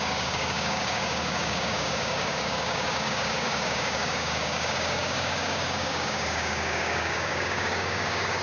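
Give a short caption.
Heavy off-road truck engine running steadily, a continuous low drone.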